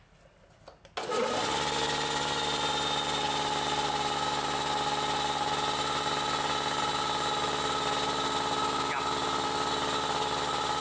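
Belt-driven electric piston air compressor switching on about half a second in and running steadily. It is being test-run with its tripping motor protection switch newly replaced, and it runs.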